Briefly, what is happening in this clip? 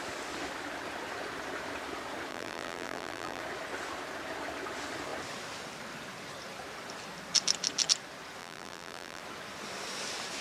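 Steady outdoor rushing noise, like running water or wind in the trees, fills most of the stretch.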